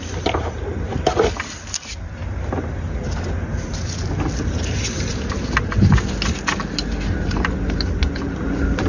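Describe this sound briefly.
Light clicks and rattles of hands working a plastic hose fitting and clamps in an engine bay.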